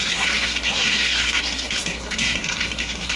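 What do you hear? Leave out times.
Soda-water-batter fritters deep-frying in hot oil at about 170 °C in an iron wok.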